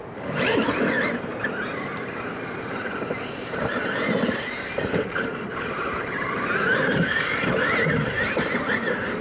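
Losi LMT radio-control monster trucks racing on dirt, their electric motors and geared drivetrains whining in pitch that rises and falls with the throttle, starting about half a second in.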